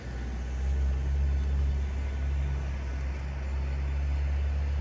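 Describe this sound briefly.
Airport apron ambience.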